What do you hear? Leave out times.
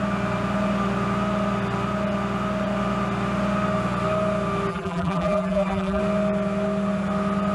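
2010 Dodge Ram 5500's 6.7-litre inline-six turbo diesel running steadily with the PTO driving the hydraulic pump for the Terex Hi-Ranger bucket boom. A steady hum with a whine over it that sags in pitch a few times, each time briefly, as the boom is worked.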